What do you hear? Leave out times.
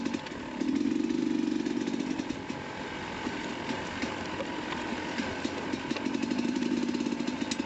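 Sherco 300 SE Factory's single-cylinder two-stroke engine running under way, its note swelling and dipping as the throttle opens and closes.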